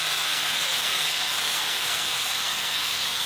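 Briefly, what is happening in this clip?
Chicken quarters sizzling in beer and fat in a hot cast-iron skillet.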